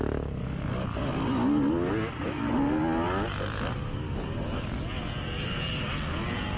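Enduro dirt-bike engines running as riders pull away on a dirt track, one engine revving up and down in rising and falling sweeps about one and a half to three seconds in.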